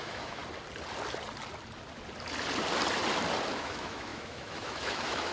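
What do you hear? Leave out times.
Small ocean waves breaking and washing up a sandy beach.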